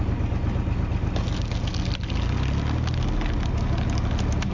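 Diesel engine of a U445 tractor running steadily, driving a cone (screw) log splitter. Wood cracks and splinters repeatedly from about one and a half seconds in as the cone bores into a log and splits it.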